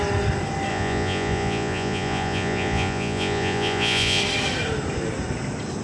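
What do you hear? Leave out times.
Outdoor background.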